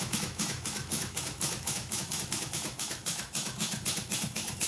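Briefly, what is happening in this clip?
Fast typing on a 1949 Royal Quiet De Luxe manual typewriter: a few scattered key strikes.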